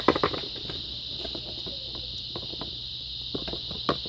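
A small plastic Littlest Pet Shop figure tapped against a hard tabletop as it is hopped along by hand: a quick run of light taps at the start, a quiet stretch, then a few more taps near the end.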